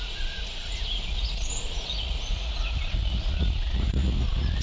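Outdoor field recording of several birds giving short chirping calls over a steady high hiss, with a low rumble that grows louder about three seconds in.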